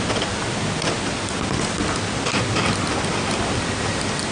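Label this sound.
handling noise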